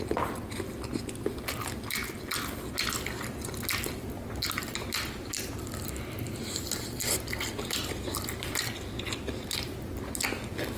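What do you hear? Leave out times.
Close-miked eating of sauced fried chicken wings: biting and chewing with many irregular sharp mouth clicks and smacks.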